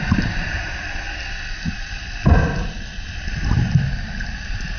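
Muffled underwater noise heard through a camera housing, with a steady hiss and a faint constant tone, broken by a few dull knocks, the clearest about two and a half and four seconds in, as the diver handles the speared fish on its line.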